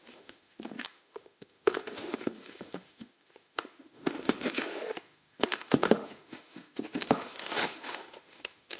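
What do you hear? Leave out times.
A box cutter slitting the packing tape along the seam of a cardboard box in short scratchy strokes, with cardboard and crumpled packing paper crinkling.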